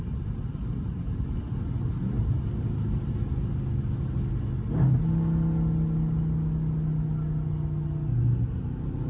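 Dodge Charger Scat Pack's 6.4-litre HEMI V8 heard from inside the cabin while cruising on the highway. Its note steps up sharply about halfway through, then climbs slowly as the car accelerates, over steady road noise.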